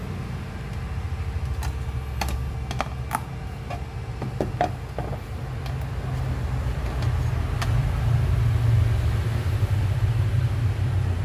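A steady low hum, with a few light clicks and taps as a hand handles a small 3D-printed plastic part on a 3D printer's glass bed, mostly in the first half and again around seven and a half seconds in.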